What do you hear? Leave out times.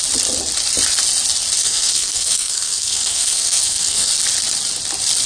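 Sliced spring onions sizzling steadily in hot oil in a frying pan, with a few soft scrapes of a wooden spatula stirring them.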